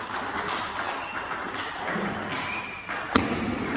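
Table tennis balls clicking on tables and bats, with faint voices in the background. One sharp click stands out about three seconds in.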